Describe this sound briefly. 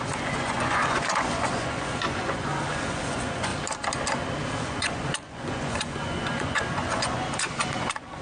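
Scattered small clicks, taps and rattles of plastic parts being handled and pressed together as a bottle filler's replacement nozzle and its tubing are fitted in place.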